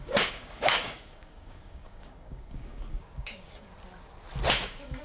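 Golf balls struck with clubs at a driving range: three sharp strikes, about half a second in, about a second in, and near the end.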